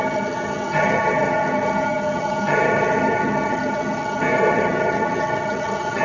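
Kieninger triple-chime grandfather clock movement striking the hour on its chime rods: a deep, ringing stroke about every one and three-quarter seconds, four strokes in all, each ringing on into the next.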